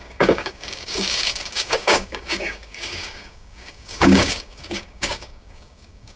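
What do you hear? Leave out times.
Tyre being fitted onto a wheel by hand with tyre levers: scattered clinks, knocks and scrapes of the metal lever and rubber bead against the rim.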